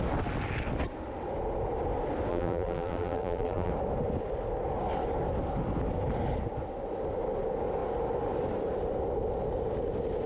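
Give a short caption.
Longboard urethane wheels rolling fast on asphalt, a steady roar that dips briefly a couple of times, with wind rumbling on the microphone.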